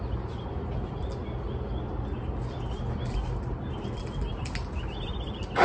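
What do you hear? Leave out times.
Fingers picking apart boiled blue crab shells, giving small cracks and clicks, with faint bird chirps in the background.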